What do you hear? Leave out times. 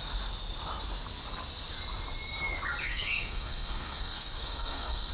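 A steady, high-pitched insect chorus in summer woodland.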